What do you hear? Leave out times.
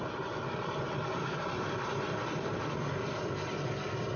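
Drain jetter running steadily: its engine-driven high-pressure pump drones while water is forced through the hose to a 1/4-inch Tarantula jetting nozzle in the drain line, with a rushing hiss of spray. The level stays even throughout.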